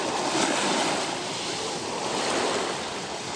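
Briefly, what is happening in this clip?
Small sea waves breaking and washing in at the shoreline, coming in about three surges.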